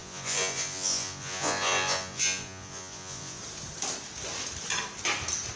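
Scattered clicks, clinks and rustles of food being skewered by hand: plastic sausage packaging crinkling, bamboo skewers tapping, and steel bowls and trays clinking. The loudest clicks come about two seconds in.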